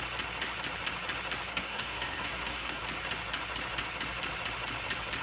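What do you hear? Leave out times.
A machine running steadily, a constant hum and hiss with a fast, even pulsing.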